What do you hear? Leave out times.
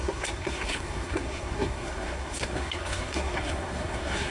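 Close-up eating sounds: a person chewing and smacking on mouthfuls of rice with stir-fried meat and peppers.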